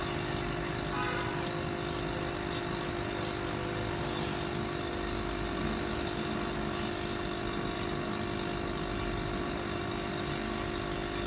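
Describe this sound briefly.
Aquarium air pump humming steadily, with air bubbling into a goldfish bowl.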